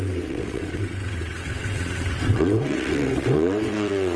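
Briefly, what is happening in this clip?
Acura NSX V6 engine revved repeatedly through different aftermarket exhausts, including an RFY V4 titanium system, a Magnaflow cat-back and a Pride V2 titanium system. Each rev makes a quick rise and fall in pitch, and there are abrupt cuts from one car's exhaust to the next.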